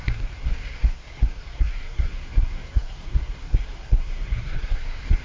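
Skiing heard on a helmet-mounted camera: irregular low thumps about two to three times a second from skis and body motion jolting the camera, over a faint scraping hiss of skis on snow.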